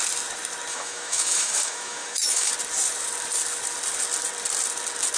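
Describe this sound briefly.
Applewood chips poured from a plastic bag into a small metal pan, making sparse light clicks and rattles.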